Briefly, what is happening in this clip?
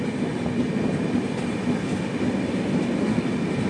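Express train coaches passing close by at speed: a steady rumble of wheels on rail with some clickety-clack.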